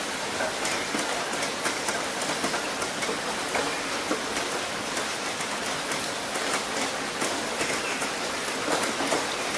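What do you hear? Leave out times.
Steady rain falling on a roof: a continuous hiss with many sharp individual drop impacts scattered through it.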